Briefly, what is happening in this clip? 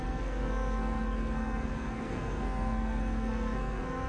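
Tugboat diesel engines running under load, heard from the wheelhouse.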